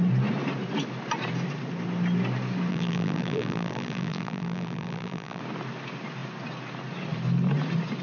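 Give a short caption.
Car engine running and changing pitch as the vehicle drives over a rough, rutted dirt track, with several sharp knocks and rattles as it goes over bumps.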